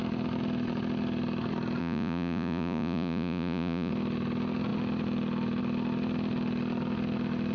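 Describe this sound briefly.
Motorcycle engine running steadily, holding one unchanging pitch with no revving up or down.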